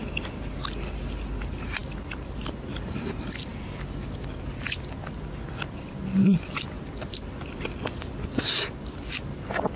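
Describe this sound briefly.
Close-up chewing of crispy fried chicken: irregular crunches and wet mouth clicks.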